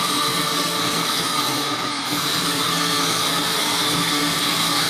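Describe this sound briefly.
A large vertical band saw running steadily and cutting through a thick slab of rain tree timber, a continuous hiss with steady tones.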